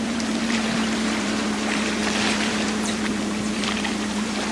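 Motorboat engine humming steadily as it tows a water skier across the lake, with some wind noise on the microphone.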